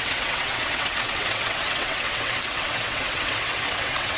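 Snow peas and sliced mushrooms sizzling steadily in a frying pan as they sauté.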